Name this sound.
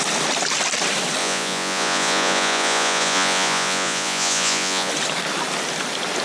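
kayak paddling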